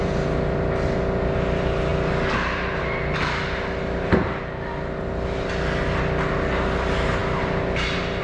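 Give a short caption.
Ice hockey play: skate blades scraping and carving the ice in repeated swishes.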